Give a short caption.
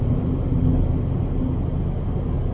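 Steady low engine and road rumble inside the cabin of a Fiat Bravo 1.6, driving at an even pace along a snow-covered road.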